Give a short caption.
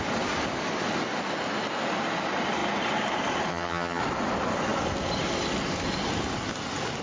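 A two-unit diesel multiple unit train, a Class 150 coupled to a Class 156, running past on the rails. Its engine and wheel noise builds to a steady loud rumble as it draws alongside.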